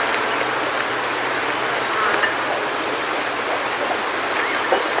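Open grassland ambience: flies buzzing over a steady rush of wind in grass, with a few short chirps from small birds such as yellow wagtails and cisticolas, and small clicks of warthogs feeding on short grass.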